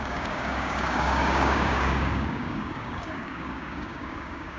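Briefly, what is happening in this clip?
A car passing by on the street.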